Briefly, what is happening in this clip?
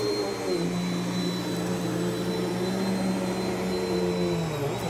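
Bissell PowerForce upright vacuum cleaner running steadily over a thick shag rug, a high motor whine over a lower hum.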